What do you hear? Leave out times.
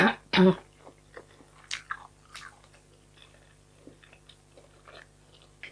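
Close-up eating sounds: chewing and crunching of fried fish and rice, with small clicks and crackles as fingers pick the fish apart on the plate.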